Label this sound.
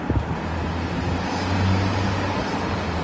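street traffic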